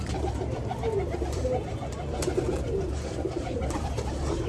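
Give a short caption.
Domestic pigeons cooing continuously.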